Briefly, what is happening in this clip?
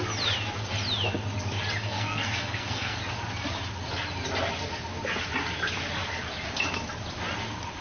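Outdoor ambience: a steady hiss and low hum.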